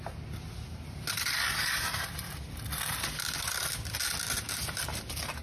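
Cardboard scraping and crackling as a long cardboard tube is pushed across flattened cardboard sheets on a concrete floor. A steady low rumble runs underneath, and the crackles grow dense about a second in.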